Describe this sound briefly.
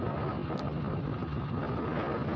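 Small motorbike engine running steadily at cruising speed, with road and wind noise rushing over the microphone.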